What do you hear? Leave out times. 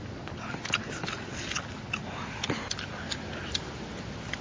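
Someone biting and chewing soft, ripe jackfruit flesh.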